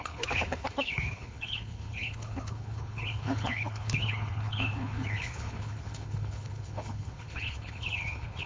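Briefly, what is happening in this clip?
Hens clucking softly in short runs of high calls while they peck at a hanging wooden treat, with a few sharp taps, over a low steady rumble.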